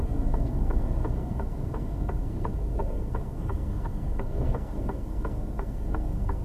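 Steady low rumble of a Mercedes Actros truck's 12.8-litre diesel engine heard from inside the cab, with an even, regular ticking about four times a second over it.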